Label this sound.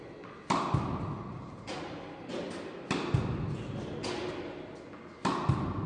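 tennis racket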